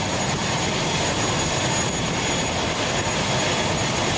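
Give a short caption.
ATR 72 turboprop's engine running steadily on the ground while the aircraft is parked: a loud, even rush with a thin, high, unchanging turbine whine over it.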